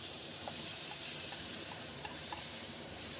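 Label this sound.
frying pan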